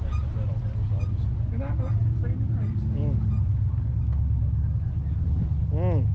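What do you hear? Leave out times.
Voices of people talking in the background, in short scattered snatches, over a steady low rumble.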